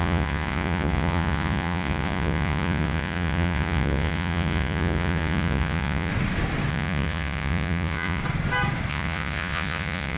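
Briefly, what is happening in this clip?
Motorcycle and car engines running in slow, congested street traffic, a steady low hum.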